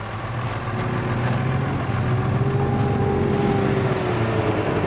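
A vehicle engine idling steadily, its low hum growing louder about two seconds in.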